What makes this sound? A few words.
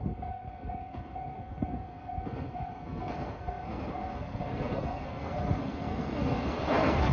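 train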